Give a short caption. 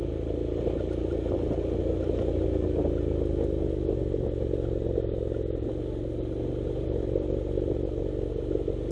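Honda NC700 motorcycle's parallel-twin engine running at low revs, its pitch shifting a few times, with tyres crunching over gravel and loose stones clattering.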